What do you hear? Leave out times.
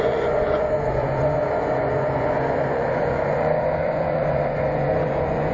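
Lada Niva's four-cylinder engine running at steady revs under load as the 4x4 crawls through deep mud.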